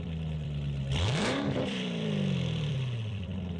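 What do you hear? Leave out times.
Chevrolet Corvette Z06 C7's supercharged 6.2-litre LT4 V8 free-revving at standstill through a Fi Exhaust valvetronic catback and downpipes: about ten blips, each rising quickly in pitch and falling back.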